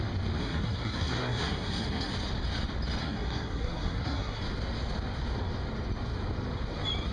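Double-stack intermodal freight train's loaded well cars rolling past: a steady low rumble of steel wheels on rail.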